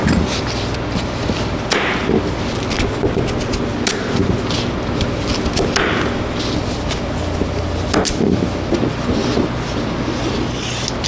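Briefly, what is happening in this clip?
Chef's knife cutting through squash and Korean radish on a plastic cutting board, the blade knocking sharply on the board at irregular intervals.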